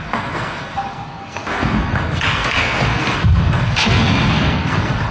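Table tennis rally: the ball clicks sharply off the bats and table in a quick series of pings. A little past the middle come a couple of heavier thuds as a player lunges across the wooden hall floor.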